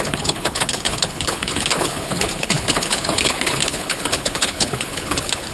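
Hail and heavy rain pelting a minivan's roof and windshield, heard from inside the cabin: a dense, irregular clatter of many sharp hits.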